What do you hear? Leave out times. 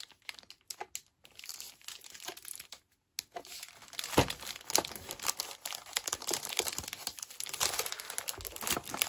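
Clear plastic wrapping crinkling as hands work it off a plastic toy case.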